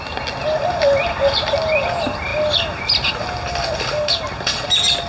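Dove cooing in low, wavering notes repeated about once a second, with short higher chirps from other birds mixed in.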